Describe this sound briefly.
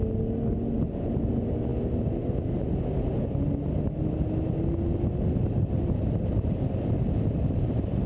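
Porsche 991 Carrera GTS's naturally aspirated 3.8-litre flat-six running hard at track speed.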